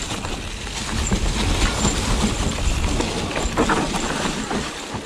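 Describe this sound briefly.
Hardtail e-mountain bike rolling over dry leaves and roots: a steady rush of tyre and wind noise on a chest-mounted action camera's microphone. A few sharp knocks and rattles come from the bike as it hits roots.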